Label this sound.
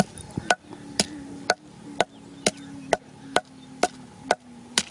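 mortar and pestle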